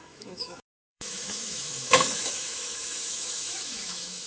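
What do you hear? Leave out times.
Hot water pouring into a cooking pot onto dried fish and stockfish, a steady splashing hiss that eases off slowly.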